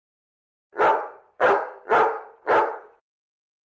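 A dog barking four times in quick, evenly spaced succession, each bark loud and short.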